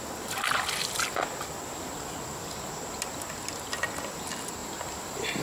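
Wet mud sloshing inside a ceramic pot as it is tipped and handled, with two sharp knocks about half a second in and a few lighter ticks later.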